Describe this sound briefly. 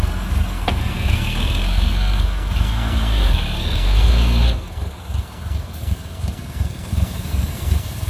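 Heavy diesel engine of earthmoving machinery running with a fast, low throb.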